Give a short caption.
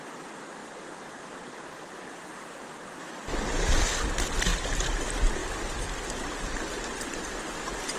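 Steady rush of river current.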